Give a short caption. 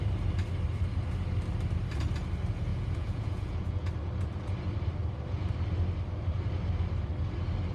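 Interior noise of a Scania OmniDekka double-decker bus, heard on the upper deck: a steady low engine and road rumble, broken by a few brief knocks and rattles.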